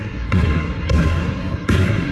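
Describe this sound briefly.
Basketball bouncing on a hardwood gym floor, each bounce echoing in the large hall.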